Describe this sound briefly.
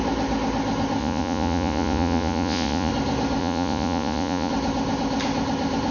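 A motorcycle engine idling steadily, with an even hum that does not change.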